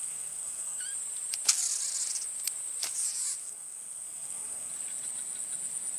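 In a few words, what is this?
insects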